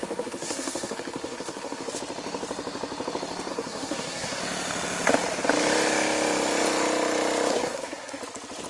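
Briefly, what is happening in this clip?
Dirt bike engine running as it is ridden, its revs rising and falling with the throttle.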